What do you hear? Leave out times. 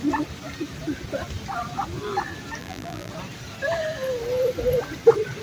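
A flock of mallard ducks giving faint, short, scattered quacks and calls.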